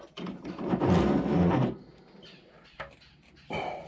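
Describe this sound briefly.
Handling steel flat-bar pieces and clamping them in a cast bench vise: scattered light metal clicks and knocks.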